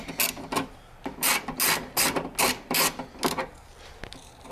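Socket ratchet backing out the 10 mm bolts that hold the factory door tweeter bracket: a run of about ten short rasping ratchet strokes, two to three a second, that stops about three and a half seconds in.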